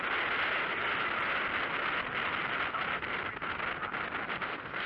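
Bus engine and road noise heard from inside the moving bus: a loud, steady rumble and rush.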